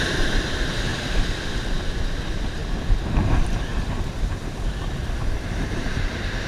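Light surf washing up the sand at the water's edge, with wind rumbling on the microphone.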